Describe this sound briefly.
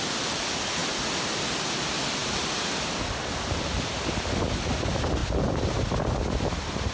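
Mountain creek waterfall.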